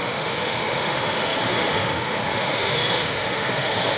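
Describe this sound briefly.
ATR 72 turboprop engines and propellers running with a steady drone.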